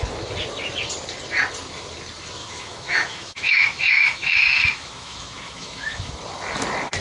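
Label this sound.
bird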